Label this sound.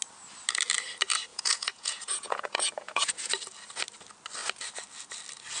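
campfire cooking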